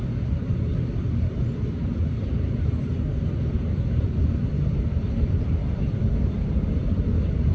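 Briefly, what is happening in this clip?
Steady low rumble of distant engine noise outdoors.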